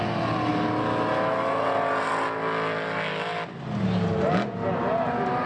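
Several dirt-track race car engines running hard together as the cars race through a corner, their pitches rising and falling as drivers lift and accelerate. Just past the middle the sound dips, then one engine revs up and back down, with a sharp click about four and a half seconds in.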